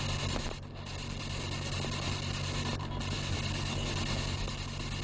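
Spirit box sweeping through radio stations: a steady hiss of static over a low hum, briefly cutting out twice.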